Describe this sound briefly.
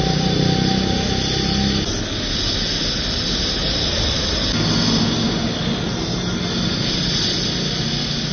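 Gas welding torch flame hissing steadily while aluminium is welded with a filler rod.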